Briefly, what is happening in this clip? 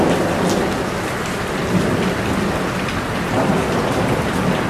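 Steady rain falling on tree leaves, with low thunder rumbles swelling up several times.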